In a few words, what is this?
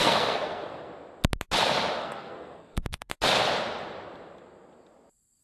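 machine gun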